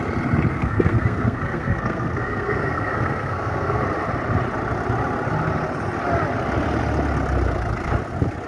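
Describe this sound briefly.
Diesel engine of a loaded light dump truck running at low revs as the truck manoeuvres.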